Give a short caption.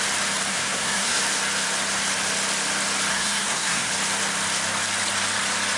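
Pontoon boat's motor running steadily at low speed, an even low hum under a steady hiss.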